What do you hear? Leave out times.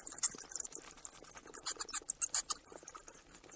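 Rats squeaking.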